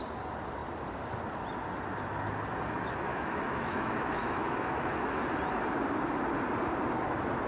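Lufthansa Airbus A380's four Rolls-Royce Trent 900 jet engines on a low approach: a steady rushing engine noise that grows louder as the airliner comes closer. Small birds chirp faintly over it.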